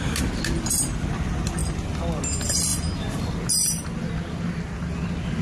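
Metal spanners clinking against each other a few times as they are handled, with a short louder rattle about three and a half seconds in, over a low steady background hum.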